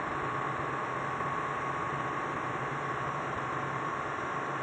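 Steady machinery noise of a ship's engine room: an even hiss with a low hum and a steady high tone, unchanging throughout.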